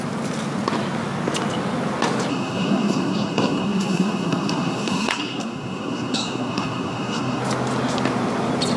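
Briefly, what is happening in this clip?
Tennis balls being struck by rackets and bouncing on a hard court during a rally.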